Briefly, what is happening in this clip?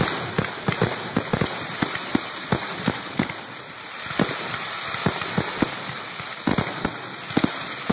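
Aerial firework shells bursting.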